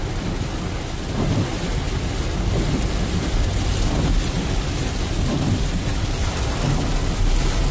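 Heavy rain drumming on a car's roof and windshield, heard from inside the cabin, as a dense steady hiss over a low rumble.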